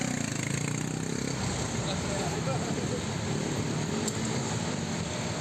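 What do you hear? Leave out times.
Steady traffic noise of a busy city road: engines and tyres of passing cars and motorcycles.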